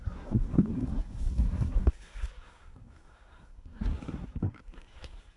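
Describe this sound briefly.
Irregular low bumping and rustling close to the microphone as the body-worn action camera is jostled, in two rough stretches.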